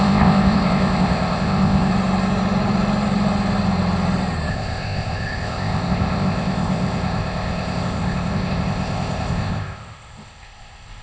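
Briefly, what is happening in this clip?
Cat D7R crawler bulldozer's diesel engine working hard as it pushes brush, with a thin high whine over the engine.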